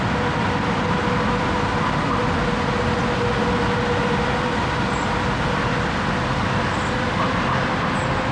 Parc Louise-Marie, Namur, Belgique - Windy day park ambience near the pond
Ducks, seagulls, sirens.
Tech Note : Sony PCM-D100 internal microphones, wide position.